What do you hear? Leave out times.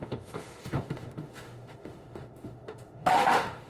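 Handling noise from unpacking and moving a boxed ice maker: irregular rustling and scraping of cardboard and packing material, with scattered clicks and several sharp louder knocks as the metal cabinet is handled, over a faint steady hum.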